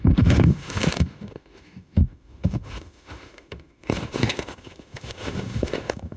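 Handling noise from a phone being picked up and moved: a hand and arm rubbing over the microphone make loud rustling, with a sharp knock about two seconds in.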